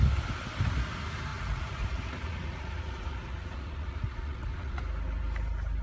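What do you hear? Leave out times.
Toyota Sienna minivan engine idling steadily with its 12-volt battery removed and a solar panel wired in its place.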